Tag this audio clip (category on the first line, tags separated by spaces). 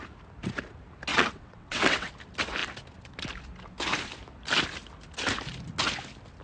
Sound effects > Human sounds and actions
Snow Outside Boots Walking Foley Footsteps Crunch